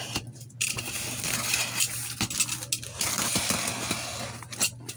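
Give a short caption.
Thin black plastic bag wrapping being torn and crumpled off a cardboard shipping carton, in irregular bursts of crinkling and tearing with short pauses.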